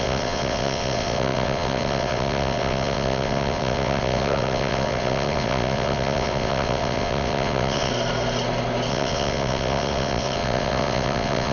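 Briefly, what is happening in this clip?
Drill press motor running steadily with a constant hum, spinning a plastic pinewood derby wheel while a hand tool is held against the wheel to shave it thinner.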